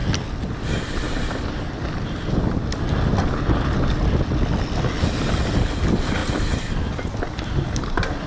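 Mountain bike riding fast over a dirt trail: steady wind buffeting the microphone over the rumble and rattle of tyres and frame on rough ground, with a few sharp clicks as the bike jolts.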